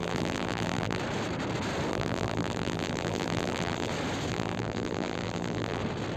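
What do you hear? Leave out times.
Loud, steady wind buffeting the microphone while moving at speed along a road, mixed with vehicle travel noise.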